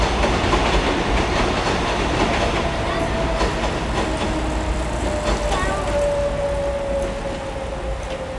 Sanmin, Kaohsiung - Train traveling through
左營區 (Zuoying), 高雄市 (Kaohsiung City), 中華民國, 1 February 2012